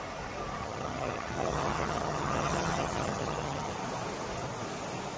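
Heavy typhoon rain pouring down as a steady hiss, swelling slightly about one and a half to two and a half seconds in.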